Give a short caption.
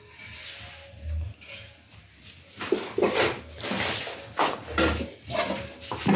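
Kitchen things knocked and clattered as they are handled: a series of short knocks.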